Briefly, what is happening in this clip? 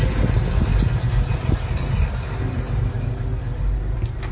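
VW LT 28 camper van's engine idling with a steady low hum.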